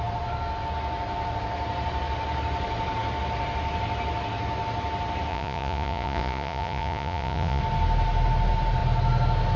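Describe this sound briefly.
A KiHa 85 series diesel railcar train pulling out.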